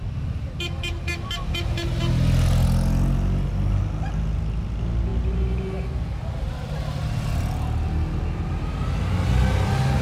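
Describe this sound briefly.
Vintage Fiat 500s driving past one after another, their small two-cylinder engines running, with car horns tooting.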